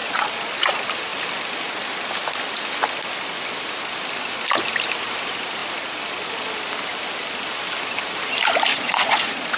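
Near-quiet outdoor ambience: a faint steady high thin tone and a faint, broken high chirping over a soft hiss. A few soft clicks, the sharpest about halfway through.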